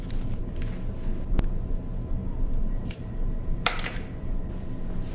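Steady low room rumble with a single sharp click about one and a half seconds in and a short swish, like cloth or movement, near four seconds.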